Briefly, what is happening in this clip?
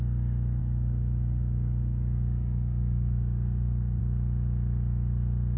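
Diesel generator running steadily with a deep, even hum, under heavy load from the inverter/charger charging the battery bank as the charge current climbs to about 68 amps.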